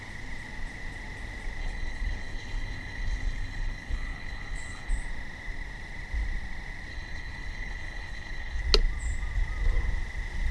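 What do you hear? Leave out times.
Steady chorus of crickets, an unbroken high trill, over a low rumble.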